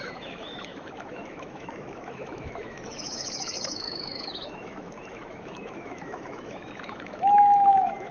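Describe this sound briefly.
Wild nature ambience.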